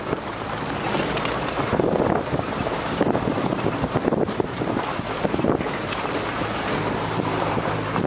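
Off-road 4x4's engine running in a low gear as it climbs a snowy forest track, heard from inside the vehicle. It is mixed with a dense, irregular crackle of tyres on snow and rattles from the body. The engine's hum grows steadier and plainer about six and a half seconds in.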